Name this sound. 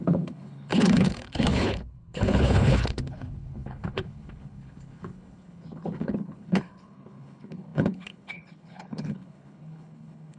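impact wrench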